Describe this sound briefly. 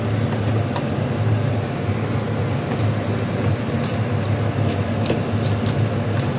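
Rice and egg noodles cooking in broth in a pan on a gas stove, over a steady low hum.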